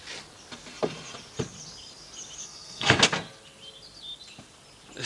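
A flat panel knocked and slid into the wooden back of a large bellows view camera: a few light wooden knocks, then a loud scraping slide a little after two and a half seconds in and a shorter one near the end. Birds chirp in the background.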